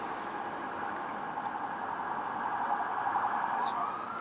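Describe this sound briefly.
Ambulance siren.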